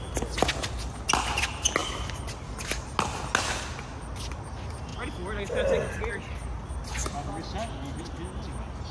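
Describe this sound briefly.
Pickleball rally.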